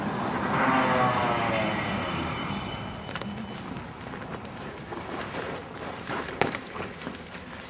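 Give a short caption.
A Moscow LM-2008 low-floor tram approaches on the rails and pulls in to a stop.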